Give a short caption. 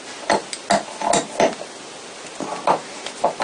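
Fingers handling a small brass wick oiler as its vent hole is opened: a scatter of light metallic clicks and taps.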